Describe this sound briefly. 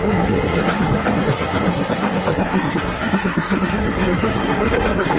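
Steam locomotive hauling a train of coaches, running steadily with a dense rumble and rapid clatter.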